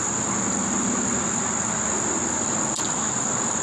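Insects, likely crickets, trilling as one steady, high, unbroken tone. A single sharp click comes about three seconds in.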